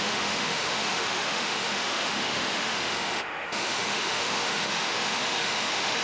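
Steady cabin noise of a Czech Sport Aircraft SportCruiser (PS-28) light-sport plane in flight: its Rotax 912 engine and propeller running under a hiss of airflow, with a brief drop in level about three and a half seconds in.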